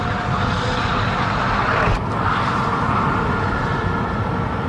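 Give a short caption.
FPV racing drone flying fast, its motors whining over a steady rush of wind on the on-board microphone.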